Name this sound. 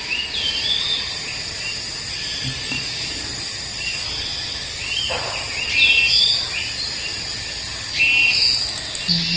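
insects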